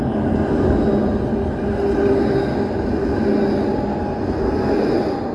Sound effects > Vehicles
Tram passing by at moderate speed (30 kph zone) on a track embedded in asphalt. Recorded in Tampere, Finland, in December 2025 in a wet weather with mild wind. May contain slight background noises from wind, my clothes and surrounding city. Recorded using a Samsung Galaxy A52s 5G. Recorded for a university course project.
embedded-track, moderate-speed, passing-by, Tampere, tram